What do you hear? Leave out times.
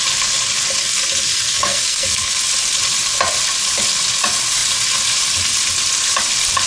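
Asparagus spears sizzling in olive oil in a hot frying pan, with short sharp clicks of metal tongs against the pan as the spears are turned.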